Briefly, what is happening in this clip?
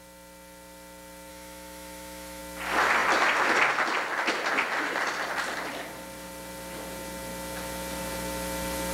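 Audience applauding in two spells.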